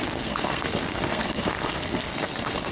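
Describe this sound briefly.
Sweet-and-sour sauce with chunks of vegetables and apple bubbling at a steady boil in a frying pan, with many small pops.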